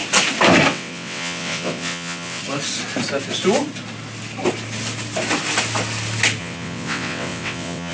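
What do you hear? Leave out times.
Plastic wrapping rustling.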